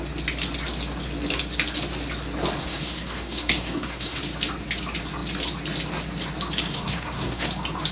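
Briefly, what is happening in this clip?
Handheld bath sprayer with a soft-spray nozzle cover running water over a wet German Shepherd's head, rinsing out shampoo. It is a steady hiss of spray with irregular splashing against the fur and tub.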